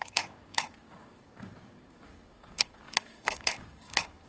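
Footsteps on a stage floor: a string of sharp, irregular taps, with a quicker run of steps about two and a half seconds in.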